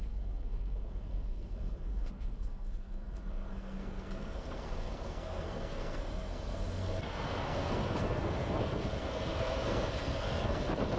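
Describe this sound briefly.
Four-wheel-drive vehicle driving on a dirt track, heard from inside the cabin: a steady low engine drone under tyre and road noise.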